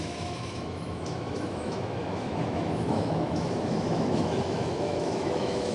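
SBS Transit C751C metro train heard from inside the carriage while running: a steady rumble of wheels on rail and traction noise, getting somewhat louder in the second half.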